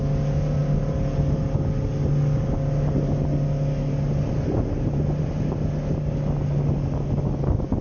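Motorboat engine running steadily at speed, with wind buffeting the microphone and the rush of water along the hull. Near the end the engine's note drops lower.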